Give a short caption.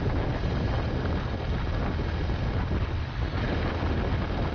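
Motorcycle riding at a steady road speed: its engine running under a heavy, steady rush of wind noise on the microphone.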